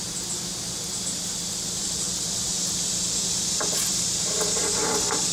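Steady high chirring of insects in the background. A few soft clicks come about four seconds in as wooden toothpicks are picked up off a wooden cutting board.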